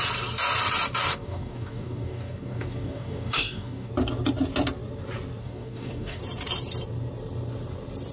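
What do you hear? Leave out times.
Boiling water hitting hot fused sulfur and potash (liver of sulfur) in a small stainless steel pot.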